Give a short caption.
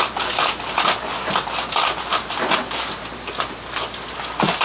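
A cat batting at horizontal window blinds with its paws, the slats clattering in rapid, irregular clicks, quite loud.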